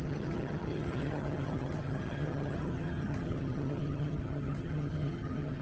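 Airliner taking off, a steady low rumble.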